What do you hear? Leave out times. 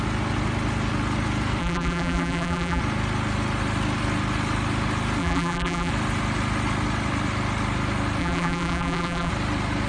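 Honda two-stage snowblower's gas engine running steadily while it clears and throws deep snow.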